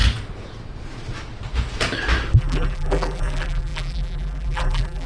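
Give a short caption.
Footsteps and scattered small knocks of someone moving through a room.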